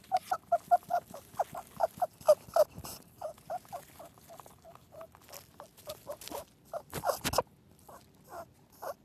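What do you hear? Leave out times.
Rabbit squeaking.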